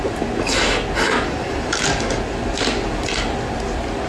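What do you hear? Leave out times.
Close-up eating sounds of soft matcha cream cake: irregular wet mouth smacks and sharp clicks while chewing, some from the small fork against the mouth and plastic tray.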